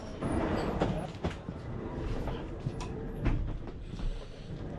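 Footsteps and scattered knocks of someone walking through the doorway and down the aisle of a railway chair-car coach, over a low steady rumble.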